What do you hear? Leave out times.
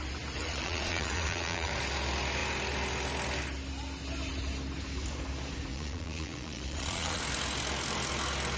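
Heavy construction machinery, chiefly an excavator's diesel engine, running steadily with a low rumble under a wash of site and street noise.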